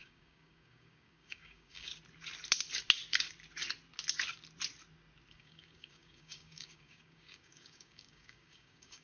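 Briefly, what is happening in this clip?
Clear glitter slime stretched and squeezed by hand, giving sticky crackling and popping clicks.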